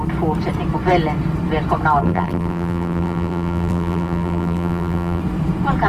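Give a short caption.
Airbus A320 cabin noise while taxiing after landing: a steady rumble of the idling engines and cabin air with a steady hum.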